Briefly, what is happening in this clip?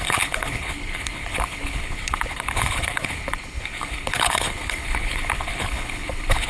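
Mountain bike riding fast down a dirt trail: a steady rumble of tyres on packed dirt and air rushing past, with frequent irregular sharp clacks and rattles from the bike jolting over bumps.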